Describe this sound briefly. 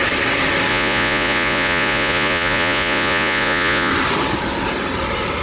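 Steady rushing of the fan that blows air through a geothermal greenhouse heating-and-cooling system, pushing ground-cooled air out of the exhaust.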